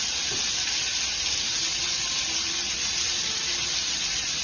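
Sliced onions sizzling in hot oil in a frying pan: a steady frying hiss.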